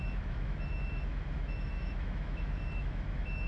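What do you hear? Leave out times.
Semi truck's diesel engine running with a low, steady rumble while backing into a tight space.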